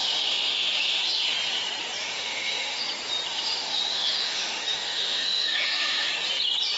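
Several small birds chirping and singing at once, a busy, overlapping chorus of high chirps and short trills, a little louder about six and a half seconds in.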